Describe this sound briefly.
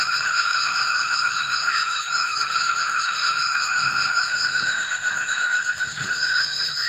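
Night chorus of calling frogs and insects: steady, rapid trilling at several pitches at once, with no break.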